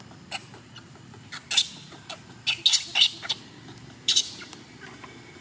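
Baby macaque giving short, shrill distress squeals, several in quick succession between about one and four seconds in, while its mother holds it down.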